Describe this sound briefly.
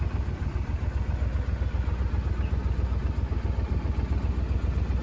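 Triumph Thunderbird LT's 1,700 cc parallel-twin engine idling steadily, with a deep, even beat that does not rev up or change.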